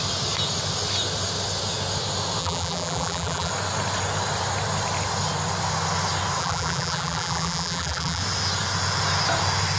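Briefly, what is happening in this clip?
Insects chirping in a steady, pulsing high-pitched chorus over a low steady rumble.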